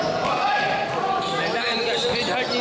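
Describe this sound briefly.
Basketball dribbling on a hard indoor court, mixed with players and spectators calling and shouting, all echoing in a large hall.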